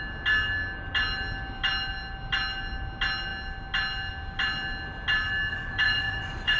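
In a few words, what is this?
train bell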